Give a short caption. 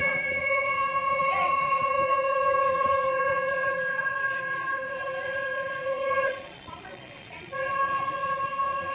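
Conch shells (shankha) blown in long held blasts for the wedding ritual: one conch sounds steadily, breaks off briefly.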